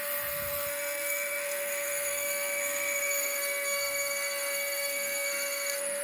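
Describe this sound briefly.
Rotary multi-tool motor running at a steady high whine, spinning brass rod in its chuck like a mini lathe while a file scrapes against it to turn a lock security pin.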